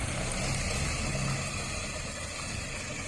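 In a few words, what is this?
camera shutter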